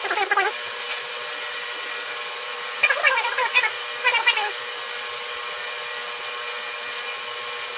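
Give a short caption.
Lengths of threaded rod (all-thread) clinking and ringing against each other and the metal workbench as they are handled.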